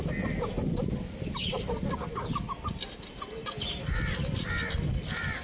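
Chickens clucking: a run of quick soft clucks in the middle, then three short arched calls about half a second apart near the end.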